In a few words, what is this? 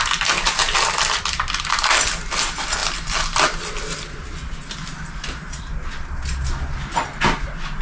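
metal fittings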